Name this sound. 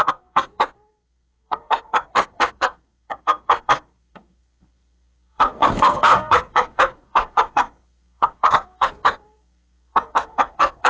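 chicken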